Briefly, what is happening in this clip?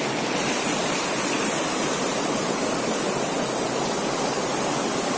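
Mountain stream rushing over boulders in small rapids.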